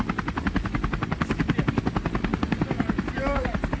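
A steady, fast, rhythmic mechanical beating, about a dozen pulses a second, like a rotor or motor running. A brief higher-pitched sound comes about three and a half seconds in.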